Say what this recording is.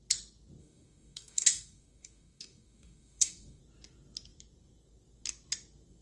Sound effects > Objects / House appliances
FOODCook-Samsung Galaxy Smartphone, CU Garlic Press, Press Garlic Nicholas Judy TDC
A garlic press pressing garlic.